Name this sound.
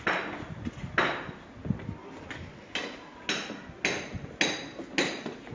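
knocking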